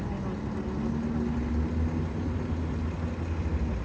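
A motor vehicle's engine running steadily nearby: a continuous low hum and rumble.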